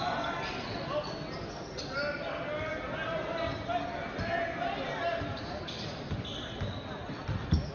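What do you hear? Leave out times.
Basketball bouncing on a hardwood gym court during play, with spectators talking throughout in a large gym.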